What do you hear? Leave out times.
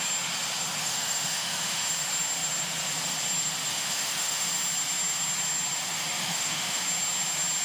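Sikorsky VH-3D Sea King (Marine One) turbine helicopter running on the ground: a steady turbine whine with a high whistle over a low hum.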